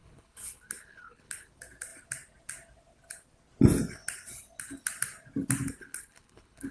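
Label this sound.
pen writing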